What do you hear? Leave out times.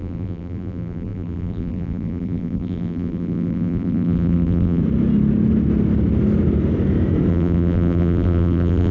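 Honda PCX 160 scooter's single-cylinder engine pulling away and accelerating.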